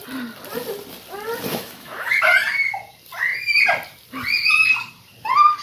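A one-year-old toddler vocalising without words: a string of short voice sounds that bend up and down in pitch. They grow higher-pitched and come closer together in the second half.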